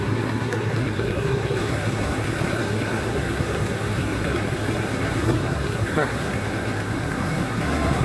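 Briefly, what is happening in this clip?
Case IH JX55 tractor's four-cylinder diesel engine running steadily at low revs.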